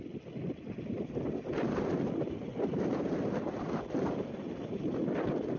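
Loud wind buffeting the microphone outdoors, a dense, rough rumble of noise with no clear tone.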